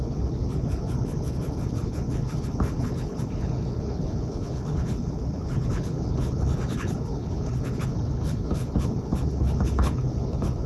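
Colored pencil scratching across drawing paper in quick, irregular shading strokes, faint.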